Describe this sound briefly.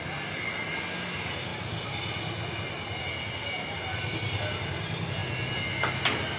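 An electric heat gun blowing hot air with a steady whine, curing a high-density plastisol ink print on a T-shirt.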